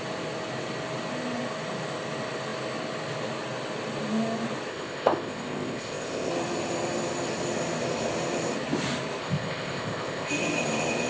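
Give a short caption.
BL-X36 slant-bed CNC lathe running a threading cycle: a steady machine hum from the spindle turning the part.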